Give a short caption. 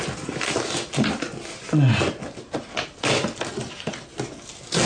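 Hands pulling and tearing at a taped cardboard shipping box: scraping and crinkling with several short rips of packing tape and cardboard.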